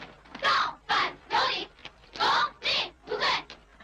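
A column of uniformed young marchers chanting slogans in Chinese in unison, loud shouted syllables in a steady rhythm of about two a second.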